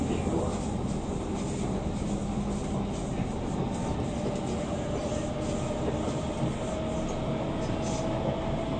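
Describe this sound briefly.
Interior running noise of a Kawasaki Heavy Industries C151 metro train under way.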